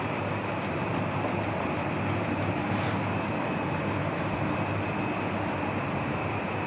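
Steady machine noise, an even whir with a low hum under it, running unchanged.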